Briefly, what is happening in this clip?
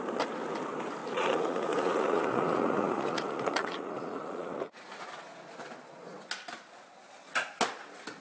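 Skateboard wheels rolling loudly over rough pavement, with sharp clacks of the board hitting the ground.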